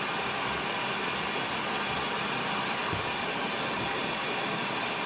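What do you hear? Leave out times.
Steady whirring hiss with faint steady tones, typical of the fans of a powered-on UP! Mini 3D printer.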